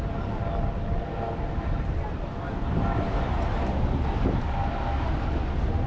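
Busy sidewalk ambience: a steady low rumble with traffic on the road alongside and the faint chatter of passing pedestrians.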